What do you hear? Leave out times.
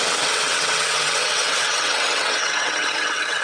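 Milwaukee Hackzall cordless reciprocating saw cutting through the steel pipe at a convector radiator's union. A short blip of the motor comes first.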